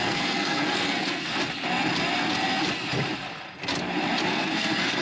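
A motor running steadily with a faint whine, dropping off briefly a little past three seconds in, then a sharp click and it runs on.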